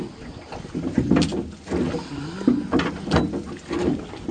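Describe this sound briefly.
Fishing net being hauled by hand into a metal boat over the gunwale: frequent irregular knocks and clatters on the hull and rail, with the wet net rubbing and dragging.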